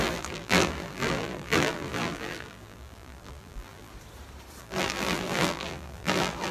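Rustling and crumpling of a deflated air tent's fabric being handled and folded, in irregular bursts with a few sharper thuds, in two spells separated by a pause of about two seconds.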